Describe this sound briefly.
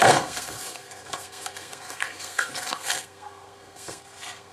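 Cardboard box flaps being opened and a clear plastic bag crinkling as a disco ball light is unwrapped by hand, in intermittent rustles. A few sharp knocks stand out.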